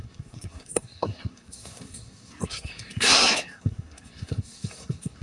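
Slow, uneven footsteps of a man walking with a bad back, scuffing over dirt and gravelly asphalt, with a short heavy exhale about two and a half seconds in.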